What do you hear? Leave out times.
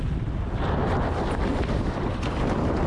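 Wind buffeting the microphone over water rushing past a J/70 sailboat's hull as it sails fast through chop in a strong breeze.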